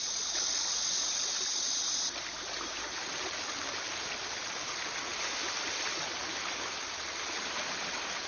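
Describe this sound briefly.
Fast river water rushing steadily through a shallow riffle, a continuous noisy rush without pauses.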